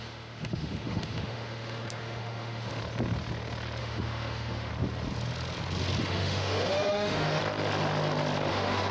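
Piston engine and propeller of a single-engine high-wing light plane taxiing at low power, a steady drone. It grows louder about five and a half seconds in as the plane comes toward the listener.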